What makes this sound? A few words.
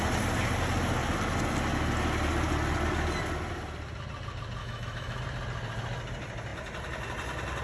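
truck engine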